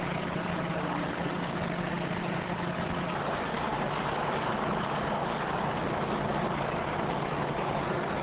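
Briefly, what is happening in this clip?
Bulk bag unloader machinery running: a steady, loud mechanical rush of noise.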